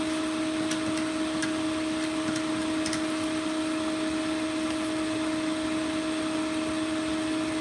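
A steady low electrical hum, with four faint ticks in the first few seconds from desk-calculator keys being pressed.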